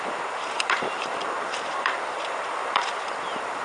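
Basketball being dribbled, four sharp bounces about a second apart.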